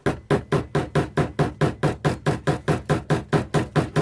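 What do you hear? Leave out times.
A small hammer tapping steel track pins through model railway track into a cork underlay.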